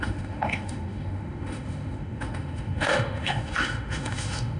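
Small cardboard box of piston rings being opened and handled in gloved hands: a few scattered crinkles and taps, the loudest about two and a half seconds in, over a steady low hum.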